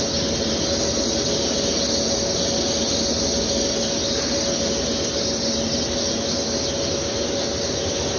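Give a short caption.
A CNC vertical turning lathe taking a steady cut on a large metal ring, the carbide insert cutting continuously.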